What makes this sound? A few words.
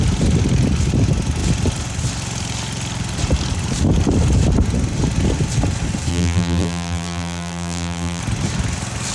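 truck engine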